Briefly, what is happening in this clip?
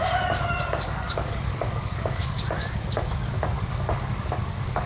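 Farmyard sounds: a steady high drone of insects with faint chicken clucks, over a low steady rumble.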